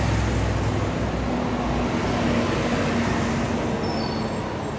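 Urban road traffic: cars and motorbikes passing close by, with a low rumble that is heaviest in the first second and a steady engine hum through the middle.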